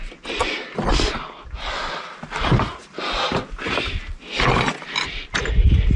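Hiker's footsteps crunching on a rocky trail, a step about every half to one second, with a few sharp clicks among them.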